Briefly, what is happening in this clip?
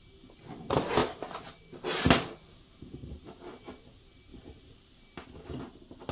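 Handling noises of wooden handle scales being pressed onto a knife tang and metal C-clamps being set over them and tightened: scattered clicks and knocks.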